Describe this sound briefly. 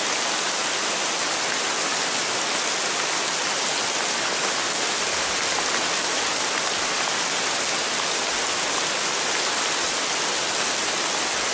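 Steady rain, an even hiss of rainfall without let-up.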